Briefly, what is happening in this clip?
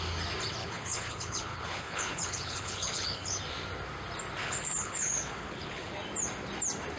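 Burnished-buff tanager (Tangara cayana) calling with many short, high, thin notes, some coming in quick runs of three or four.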